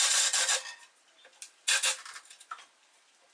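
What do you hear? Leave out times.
Cordless drill boring into a board table top with a small bit, run in short bursts.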